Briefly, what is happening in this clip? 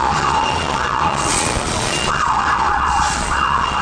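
Subway train wheels squealing on curved track.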